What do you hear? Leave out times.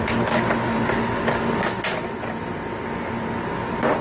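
Plastic snap-fit clips of an Asus TP500L laptop's bottom cover clicking as they release while the cover is pried off.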